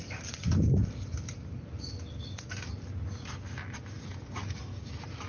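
Rustling, scraping and light clicks of hands handling a diecast model car on its black plastic display base, with one brief, louder low bump about half a second in.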